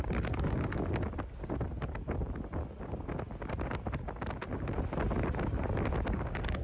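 Wind buffeting a microphone at the open window of a vehicle driving on an unsealed dirt road, over a steady low rumble, with frequent irregular sharp clicks and knocks throughout.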